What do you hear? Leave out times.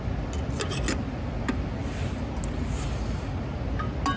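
A few light clinks and taps of camping cookware being handled, over a steady low background noise.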